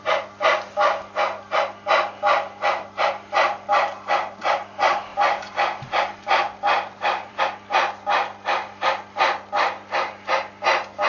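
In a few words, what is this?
model train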